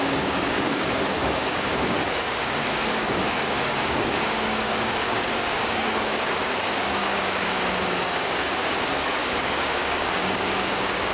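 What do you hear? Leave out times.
Inside an Alexander Dennis Enviro 400 double-decker bus under way: a steady hiss of air conditioning and road noise over the diesel engine, whose low hum rises and falls in pitch as the bus changes speed.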